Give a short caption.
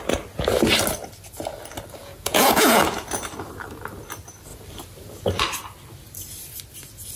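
A green silicone frog-shaped case handled in the hands: irregular bursts of rubbing and scraping against the silicone and plastic.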